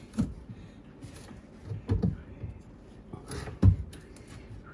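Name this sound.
pipe fitting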